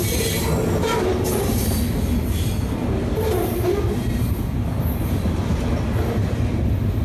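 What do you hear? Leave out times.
Freight cars rolling past at close range: a steady rumble of steel wheels on the rails.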